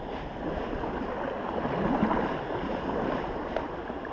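Sea water lapping and washing in the shallows, a steady wash that slowly swells, with one sharp click a little before the end.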